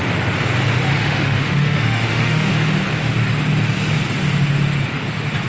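Road traffic with a steady low engine rumble from vehicles at a railway level crossing, easing off slightly about four and a half seconds in.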